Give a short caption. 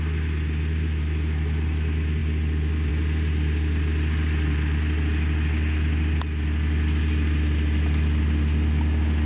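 New Holland 6050 tractor's diesel engine running steadily under load while pulling a Kverneland four-furrow plough through the soil.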